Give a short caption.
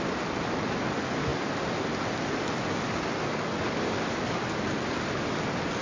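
Rain falling steadily, an even noise with no breaks.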